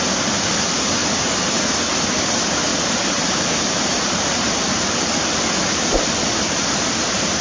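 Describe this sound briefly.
Waterfall cascading over rock tiers into pools: a steady rush of falling water.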